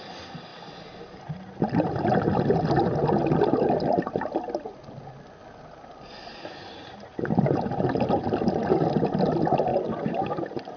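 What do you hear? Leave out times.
Scuba diver breathing through a regulator underwater.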